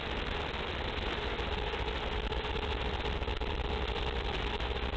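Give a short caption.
Quadcopter motors and propellers running in flight, heard from on board: a steady, loud whine holding close to one pitch over a heavy rushing noise.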